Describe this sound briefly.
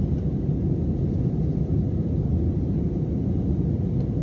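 Steady cabin noise of an Airbus A320 in cruise, heard from a window seat: a constant rush of airflow and engine noise.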